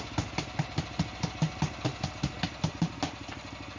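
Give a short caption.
Small stationary engine running steadily.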